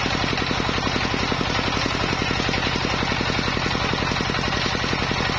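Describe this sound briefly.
Homemade circular saw running steadily under power, its blade cutting through petung giant-bamboo stump, with a continuous machine drone and a sawing hiss.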